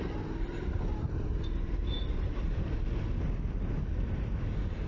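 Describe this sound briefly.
Honda NC750X DCT's 745 cc parallel-twin engine pulling away.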